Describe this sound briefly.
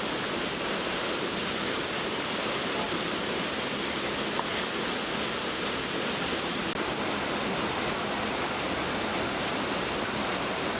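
Steady rushing of river water, a constant full hiss close to the microphone.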